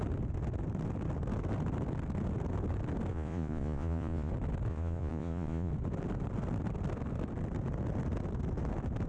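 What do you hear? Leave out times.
Steady wind rush on the microphone while riding a 2016 Indian Springfield motorcycle at road speed, mixed with its V-twin engine and road noise. Loud and even, with no gear changes or revving standing out.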